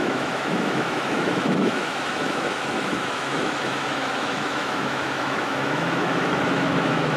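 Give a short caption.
A steady line of pickup trucks and cars passing one after another, with engines running and tyres hissing on the road.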